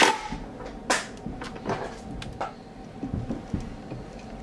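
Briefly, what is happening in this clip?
Sharp clicks and knocks of hand tools and hardware being handled at a battery bank's terminals.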